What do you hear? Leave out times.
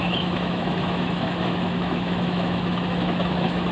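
Steady rain falling, with a few faint drips, and a steady low engine hum, like an idling motor, running under it.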